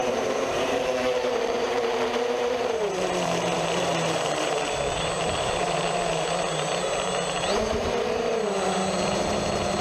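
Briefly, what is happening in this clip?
Home-built multirotor drone's electric motors and propellers buzzing, heard from the camera on board.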